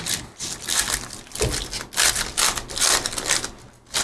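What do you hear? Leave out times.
A foil Panini Donruss basketball hobby pack being torn open and its wrapper crinkled by hand: a run of irregular crackling rustles.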